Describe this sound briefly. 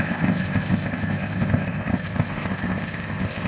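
Jawa 350 Deluxe's two-stroke twin-cylinder engine idling steadily, running again after long standing.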